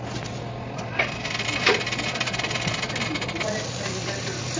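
Steady low hum and faint hiss from an open oven with a pan of lasagna bubbling inside, with a few soft ticks. The hiss gets a little louder about three and a half seconds in.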